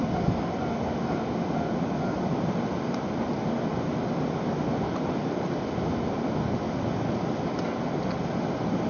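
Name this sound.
rail yard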